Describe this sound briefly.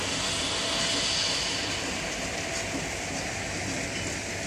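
A diesel locomotive runs while pulling a string of freight cars, with a steady low engine hum and rumble and occasional clicks and knocks from the wheels and cars.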